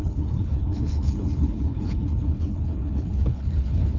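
Steady low rumble of a car driving along, heard from inside the cabin.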